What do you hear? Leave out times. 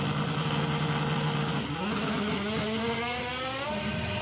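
Sports racing car's engine blipped in short revs.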